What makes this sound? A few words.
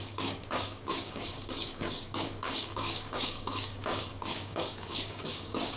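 spoon and pan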